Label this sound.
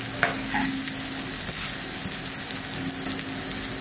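frying onions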